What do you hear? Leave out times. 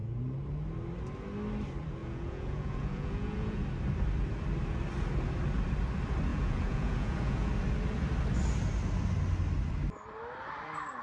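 Car engine revving and climbing in pitch under acceleration.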